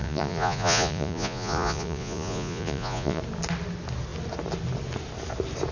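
Close-miked eating sounds of soft red velvet cake with cream frosting: a big spoonful taken in, then wet chewing and squishing with sharp lip smacks, the loudest about three and a half seconds in.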